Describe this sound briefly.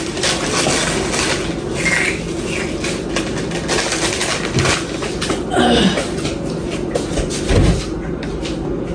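Off-camera household clatter: scattered clicks and several louder knocks and bangs, like cupboards opening and closing and dishes being handled, over a steady background hum.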